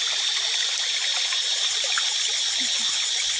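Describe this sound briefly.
Shallow stream trickling over rocks, with scattered light splashes and drips as a gutted snake is rinsed in the water. A steady high-pitched tone runs under it.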